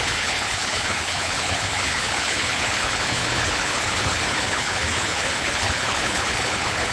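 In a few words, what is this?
toy train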